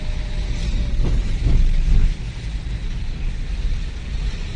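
Mercedes Vito van driving slowly over a broken, washed-out road, heard from inside the cab: steady low engine and road rumble, louder for a moment about two seconds in.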